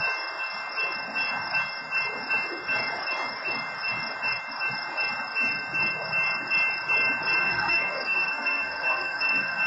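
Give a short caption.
Crickets chirping steadily in high, pulsing trills over a low, even background hiss.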